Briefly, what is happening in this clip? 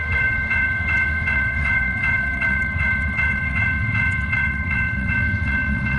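Railroad crossing bell ringing in a steady, even pulse while a freight train's diesel locomotives approach, their engine rumble growing louder.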